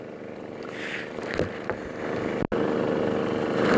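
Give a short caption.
A suction gold dredge heard underwater.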